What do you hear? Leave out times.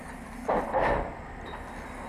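Bricklaying work noise.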